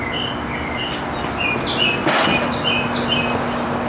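Small birds chirping repeatedly in the background, short high chirps, some falling in pitch. A little past halfway comes a brief burst of noise, and a low steady hum runs after it.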